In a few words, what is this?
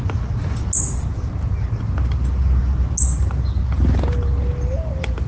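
bird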